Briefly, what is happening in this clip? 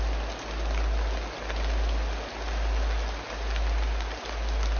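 Rain ambience.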